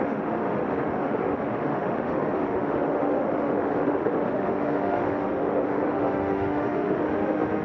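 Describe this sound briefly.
Motorcycle riding at steady speed on a paved road: a loud, even rush of wind and road noise, with the engine's hum underneath drifting slowly in pitch.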